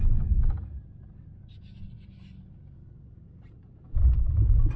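A Ford Raptor pushing through deep snow, heard from inside the cab: a burst of low rumbling and knocking at the start and another about four seconds in, with a quieter hum of the running truck between.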